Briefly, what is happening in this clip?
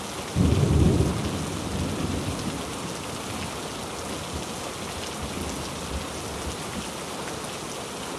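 Steady rain falling.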